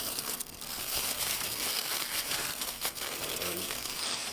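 Clear plastic packaging on a fishing rod bag crinkling and rustling steadily as hands peel and handle it, with a few sharper crackles.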